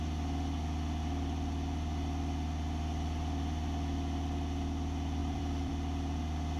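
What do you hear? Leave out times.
Light single-engine airplane's engine and propeller running steadily in cruise flight, heard from inside the cockpit as a loud, even drone with a deep hum.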